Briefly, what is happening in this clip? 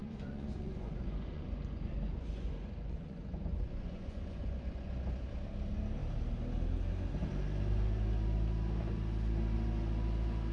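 Dennis Dart SLF single-deck bus engine heard from inside the rear of the saloon, running under way.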